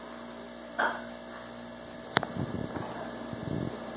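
Refrigerator clicking sharply a little past halfway, followed by a few soft low knocks, over a steady low electrical hum.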